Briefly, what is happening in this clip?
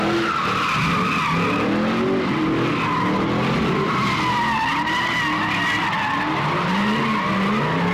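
Cars doing donuts and burnouts: engines revving hard up and down at high revs while the tyres squeal continuously against the pavement.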